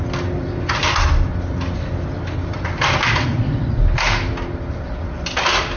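Several sharp knocks or strikes at uneven intervals over a faint steady hum.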